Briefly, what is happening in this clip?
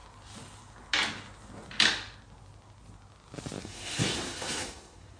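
Several short scraping, rustling knocks in a lidded plastic bin while a paper strip is dangled into it and pulled back out.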